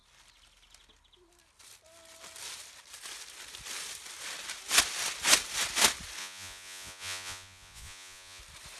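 Four sharp knocks in quick succession about halfway through, over faint rustling.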